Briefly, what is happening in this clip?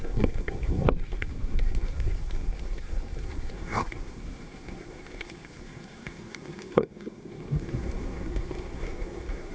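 Muffled underwater water noise.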